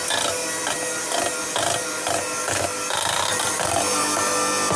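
Electric hand mixer running, its beaters churning thick batter and clicking and scraping against a stainless steel bowl. The scraping grows louder for a moment about three seconds in.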